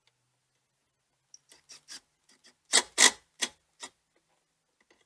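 Cordless Milwaukee Fuel impact driver run in a few short trigger bursts a little past the middle, spinning a nut onto a stud to hold a plastic cowl shield. Light clicks and scrapes of the tool and the plastic part come before and after.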